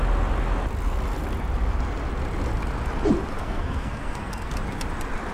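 Wind rushing over the camera microphone, with tyre and traffic noise, as an electric mountain bike rides along a city street. A brief falling squeak about three seconds in, and a few faint clicks later.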